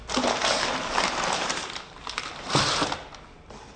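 Paper packing rustling and crinkling as hands dig through a cardboard box, over the first two seconds and again about three seconds in, the second time with a light knock.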